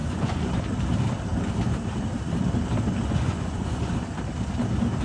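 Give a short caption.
Homemade plastic-barrel trommel sieve turning on its rollers, a steady low rumble, with leaf mould tumbling inside and scattered faint clicks of falling lumps.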